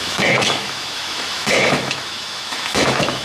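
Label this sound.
sledgehammer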